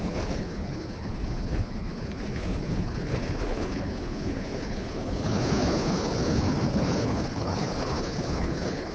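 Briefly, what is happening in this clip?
River-mouth surf washing and breaking over rock-breakwater boulders, in slow surges, with wind rumbling on the microphone.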